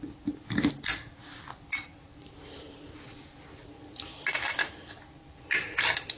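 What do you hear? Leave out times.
Small metal parts and hand tools clicking and clinking irregularly while a rocker arm and washer are worked into a Triumph rocker box, with a few sharper, louder clinks.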